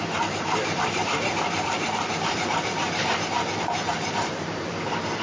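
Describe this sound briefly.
Chef's knife rapidly chopping raw meat on a bamboo cutting board, mincing it finely: long runs of fast knocks on the wood.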